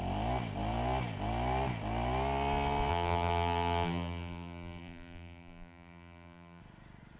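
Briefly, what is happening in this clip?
Honda GX22 four-stroke brush cutter engine revved in a string of quick throttle blips.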